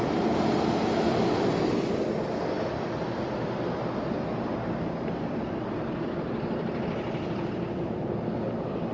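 1966 Ford Mustang idling smoothly on its factory exhaust, not shaking or missing, heard as a steady, even rush of noise.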